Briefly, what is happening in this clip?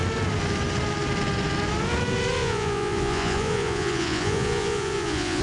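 Drone's electric motors and propellers whining steadily.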